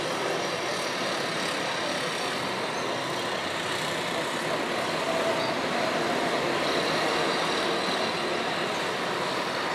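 Steady hum of distant city road traffic: engines and tyres blending into an even background with no single vehicle standing out.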